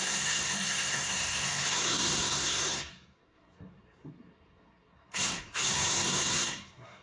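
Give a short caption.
Brushless cordless drill running steadily as it bores a countersink hole into a door jamb.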